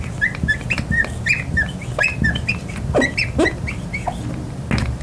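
Marker writing on a glass lightboard: a string of short squeaks and scratchy strokes as a word is written, with a sharp click about four and a half seconds in.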